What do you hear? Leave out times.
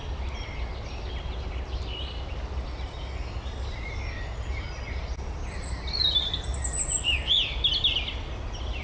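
Birds chirping faintly in three short flurries of calls, with softer repeated chirps in between, over a low steady hum.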